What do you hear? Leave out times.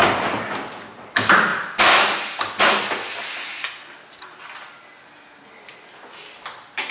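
Pneumatic pop-rivet gun setting large-flange rivets into a plastic portable-restroom roof.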